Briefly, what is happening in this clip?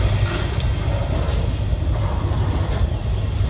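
Canadian National double-stack intermodal freight train rolling past, steel wheels on rail.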